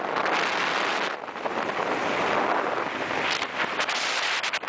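Wind rushing hard over the microphone of a camera carried on a moving motorcycle at highway speed. The loud noise surges and dips, with sharp crackles of buffeting in the second half.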